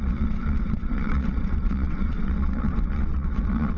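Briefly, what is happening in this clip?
Steady wind rush on a bike-mounted GoPro's microphone as a mountain bike descends a paved road at speed, mixed with tyre noise on the asphalt.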